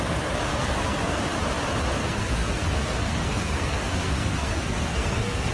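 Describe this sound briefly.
Snowmelt mountain stream rushing over boulders: a steady, unbroken wash of whitewater.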